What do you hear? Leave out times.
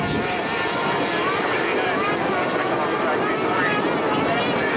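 Several junior autocross buggies racing on a dirt track, their engines revving up and down together in a continuous loud chorus, pitches rising and falling as drivers accelerate and lift.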